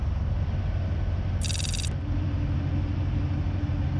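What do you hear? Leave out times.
Heavy diesel truck engines idling.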